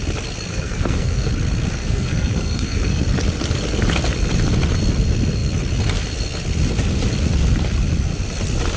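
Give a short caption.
Mountain bike riding downhill on a rough dirt trail: a low rumble of tyres on the ground that rises and falls, with scattered clicks and rattles from the bike over stones and roots.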